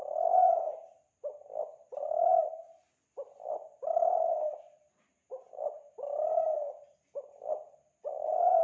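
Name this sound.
spotted dove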